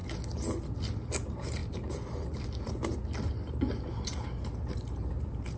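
Close-miked biting and chewing of a crisp tostada topped with shrimp aguachile, with irregular crunches throughout.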